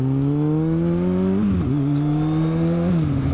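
Sport motorcycle's engine accelerating hard, its pitch climbing steadily, dipping briefly about one and a half seconds in as it shifts up, climbing again, then falling to a steady lower note a little past two and a half seconds in.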